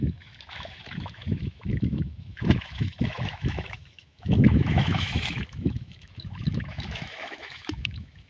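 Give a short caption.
Shallow muddy water sloshing and splashing irregularly as a person wades through it and pulls a cast net.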